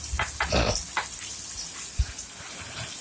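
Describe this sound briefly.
Catfish pieces deep-frying in a pot of hot oil, giving a steady sizzling hiss.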